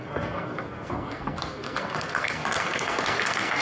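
Crowd applauding in a hall, the clapping starting about one and a half seconds in and growing louder.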